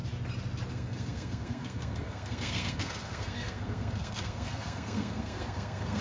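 Freight train of covered hopper cars rolling past at close range: a steady low rumble of steel wheels on the rails, with a brief hissing rush about two and a half seconds in.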